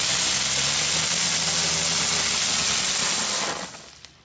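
Neon spinning flower ground-spinner fireworks hissing steadily as they spin and throw sparks, dying away about four seconds in.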